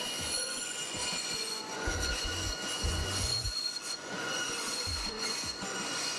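Bandsaw running and cutting through a red cedar board, a steady sound with several high-pitched tones held throughout.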